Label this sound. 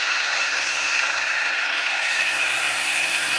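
miter saw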